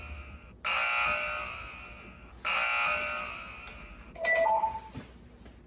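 Electric alarm buzzer sounding in repeated blasts about two seconds apart, each coming on loud and fading away, followed by a short higher blip about four and a half seconds in. The buzzer is the alert for an incoming broadcast.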